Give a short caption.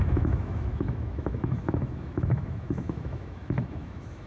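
Aerial fireworks bursting: a run of irregular bangs and crackles over a low rumble.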